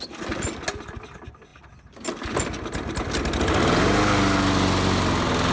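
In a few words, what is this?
lawn mower engine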